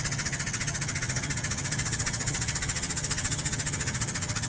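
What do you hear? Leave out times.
An engine running steadily: a low drone that shifts in pitch a few times, with a hiss over it.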